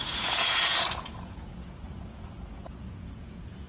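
Dry penne pasta poured from a glass bowl into a pot of boiling water: a bright rattling splash lasting about a second, then the water boiling quietly and steadily.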